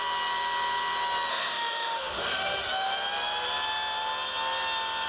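3D-printed PLA model turbine engine spun up by compressed air from a blow-gun nozzle: a high, steady rotor whine over the hiss of the air jet. The whine wavers and dips about two seconds in, then slides steadily lower near the end as the rotor slows.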